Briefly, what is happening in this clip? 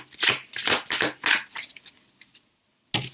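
A tarot deck being shuffled by hand.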